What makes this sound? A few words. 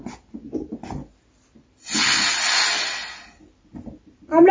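hand pump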